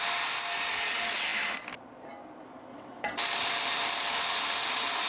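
Angle grinder with a wire wheel buffing a steel weld root clean for inspection: a steady high whine with scratchy hiss. It stops about one and a half seconds in and starts again about a second and a half later.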